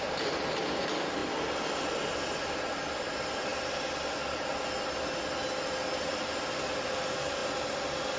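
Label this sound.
factory machinery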